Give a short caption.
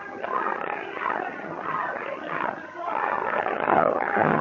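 Studio wrestling crowd yelling and shouting over a brawl in the ring, many voices at once, with a few dull thuds of bodies hitting the ring. The old videotape sound is muffled, with no high end.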